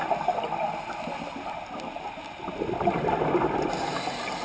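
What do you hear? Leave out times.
Scuba diver breathing through a regulator underwater, heard through the camera housing.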